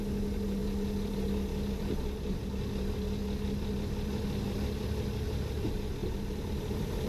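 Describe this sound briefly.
Engine of a vintage railbus running steadily as the railcar rolls along the track, an even hum throughout.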